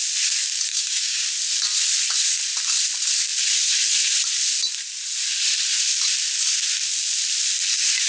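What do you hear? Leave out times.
Vegetables and glass noodles sizzling in a hot wok, a steady high hiss.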